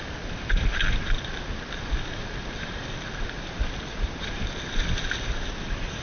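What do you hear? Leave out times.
Mountain bike rolling fast down a dirt forest singletrack: steady tyre and ride noise with scattered knocks and rattles from bumps.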